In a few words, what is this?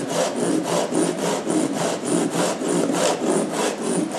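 hand saw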